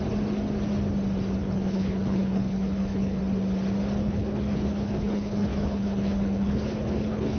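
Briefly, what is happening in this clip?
A jet ski's engine runs steadily at cruising speed as a single drone, its pitch edging up slightly a few times.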